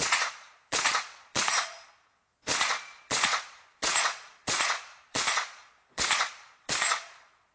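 A Wilson Combat AR9-G 9mm carbine firing ten semi-automatic shots at a steady pace: three, a short pause, then seven more, each with a short echo.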